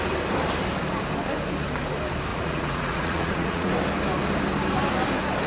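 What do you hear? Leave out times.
Steady city traffic noise, a constant hum of passing vehicles, with faint voices in the background.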